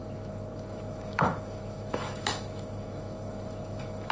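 Plastic serving spoon knocking against the saucepan and glass dish while mashed potato is scooped out and dropped: three sharp knocks, with a fainter one before the second, over a low steady hum.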